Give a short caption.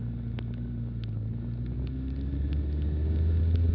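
ATV engine idling with a steady low drone.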